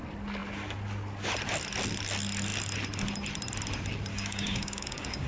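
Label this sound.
fishing reel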